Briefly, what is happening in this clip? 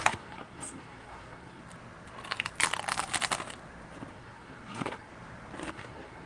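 Lay's potato chip bag crinkling as a chip is taken out.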